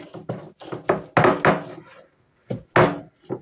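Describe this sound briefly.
Bananas being mashed by hand in a dish: irregular knocks, taps and clatters of the utensil against the dish, coming in clusters.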